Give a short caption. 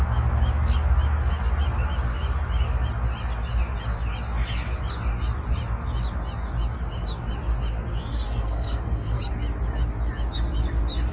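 Small birds chirping.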